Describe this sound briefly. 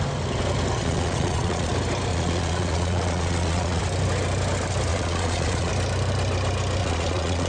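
Vintage farm tractor engines running at low speed as the tractors drive past.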